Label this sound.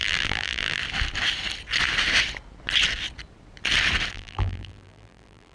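grass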